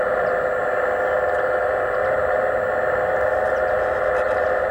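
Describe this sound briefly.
Steady whine of a radio-controlled model excavator's hydraulic pump running as the boom lifts and swings a chained container.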